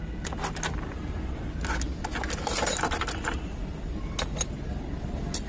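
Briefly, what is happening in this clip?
Miniature ceramic dishes and vases clinking against one another as they are picked up and set down in a heap, in several short clusters of light clicks.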